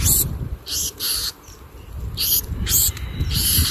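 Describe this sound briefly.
Black-throated sparrows giving short, high-pitched chip calls, many separate notes at an irregular pace, over a low rumble.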